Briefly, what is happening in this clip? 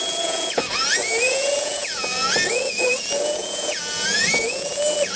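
Pneumatic die grinder whining at high speed as it grinds a stainless steel exhaust collector piece.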